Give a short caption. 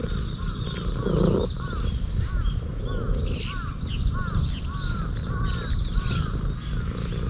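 Domestic cat purring loudly while being stroked: a steady low rumble.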